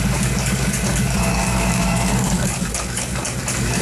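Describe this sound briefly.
Small watchmaker's lathe running steadily with a low hum and fast, even ticking while a wooden polishing stick charged with compound is pressed against the spinning clock pivot, a light polish of its worn bearing surface. Faint thin high tones from the rubbing come and go.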